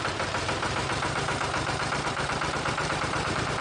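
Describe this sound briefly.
Small motor of a miniature DIY model tractor running steadily with a fast rhythmic pulse.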